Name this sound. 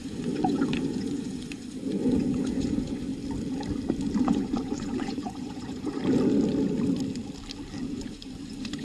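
underwater water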